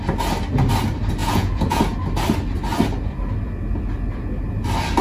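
A vegetable being rubbed up and down a handheld grater, making rhythmic scraping strokes about two a second. The strokes stop about three seconds in and start again near the end.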